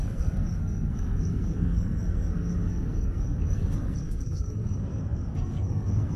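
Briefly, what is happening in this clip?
An insect chirping a high note in an even, repeating pulse, over a steady low rumble.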